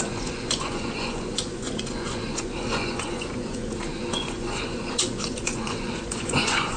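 Close-miked chewing of french fries: small mouth clicks and soft wet chewing, louder in the last two seconds.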